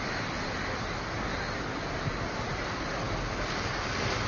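Floodwater rushing and churning as an SUV wades through it, a steady washing noise that grows slightly louder toward the end, with wind on the microphone.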